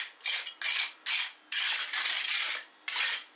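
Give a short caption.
Steel trowel scraping and clinking through wet lime and small stones in runs of quick strokes, as limecrete is worked down into a hole around rubble.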